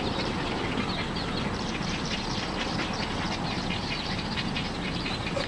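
A nesting colony of egrets calling in the treetops: many short squawks overlapping in a steady din that sounds like chickens.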